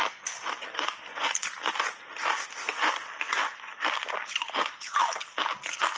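Crunchy shaved ice coated in matcha powder and milk cream being chewed with the mouth close to the microphone: a steady run of crisp, sharp crunches, about three a second.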